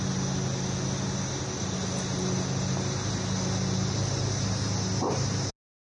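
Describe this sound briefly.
Steady high-pitched chorus of crickets.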